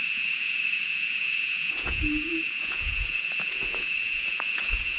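Steady high-pitched drone of cicadas in tropical forest, with footfalls on the dirt trail thudding about one and a half seconds in and near the end, and a short low wavering note about two seconds in.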